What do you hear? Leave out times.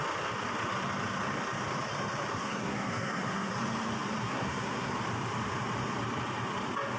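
Large diesel buses idling nearby, a steady engine rumble with no break.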